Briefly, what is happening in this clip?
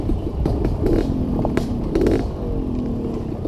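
Dirt bike engine ridden along a bumpy dirt trail, its pitch rising and falling again and again as the throttle opens and closes, with rattles and knocks from the rough ground.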